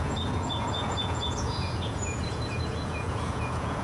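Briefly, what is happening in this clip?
Outdoor ambience of songbirds calling.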